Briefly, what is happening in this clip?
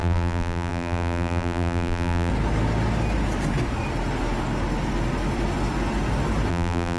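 A motor vehicle driving, heard from inside the cabin as a steady low engine and road rumble.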